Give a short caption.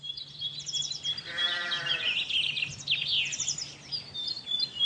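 Rural outdoor ambience: high chirps and fast trills run throughout.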